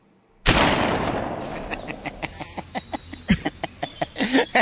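A sudden loud bang about two-thirds of a second in, fading away over about a second, followed by a run of short sharp clicks and knocks, one stronger knock near the middle.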